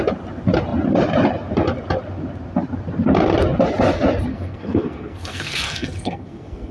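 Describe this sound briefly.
Consumer aerial fireworks crackling: scattered sharp pops and crackles from bursting stars.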